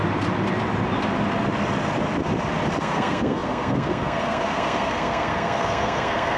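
Engine of a vintage open-cab fire engine running as it rolls slowly past, with other vehicle engine noise behind it; a few uneven, louder rumbles come about one and a half to three and a half seconds in.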